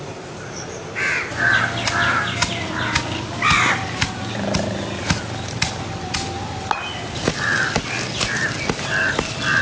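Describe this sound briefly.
Stone pestle pounding garlic cloves and cumin seeds in a stone mortar.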